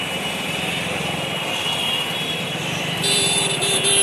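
Steady road-traffic noise with engines idling and a low hum. About three seconds in, a buzzing horn-like tone sounds and holds for over a second.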